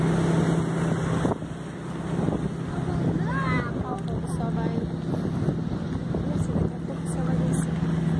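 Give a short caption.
A steady low motor drone with wind noise on the microphone, and voices of people nearby now and then.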